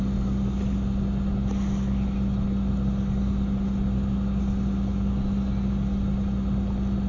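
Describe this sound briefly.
Engine idling steadily, a constant low hum.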